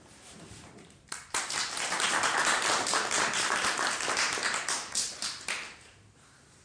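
Small audience clapping: applause breaks out about one and a half seconds in and dies away with a few last claps about six seconds in.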